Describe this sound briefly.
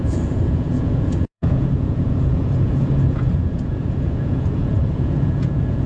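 Inside a TGV high-speed train at speed: a steady low rumble and rush of running noise with a faint hum.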